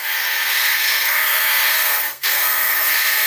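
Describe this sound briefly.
Electric drill motor whine, digitally pitch-shifted so it comes out as a steady buzzing chord of tones.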